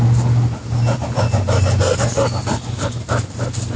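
A Rottweiler panting close by in quick, repeated breaths, over a steady low hum.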